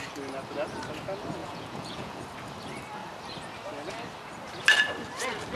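A metal youth baseball bat striking a pitched ball about four and a half seconds in: one sharp ping with a brief ringing tone, over faint chatter of spectators.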